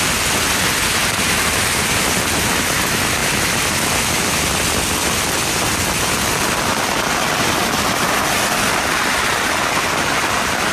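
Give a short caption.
Heavy downpour of rain: a steady, even hiss of rain falling hard.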